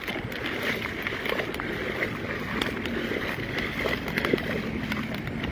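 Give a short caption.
Heavy rain pouring onto a flooded street: a steady hiss of falling rain and water, dotted with many small taps of individual drops.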